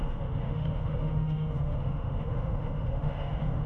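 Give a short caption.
Steady wind buffeting and road rumble on the microphone of a camera mounted on a moving bicycle, a continuous low roar.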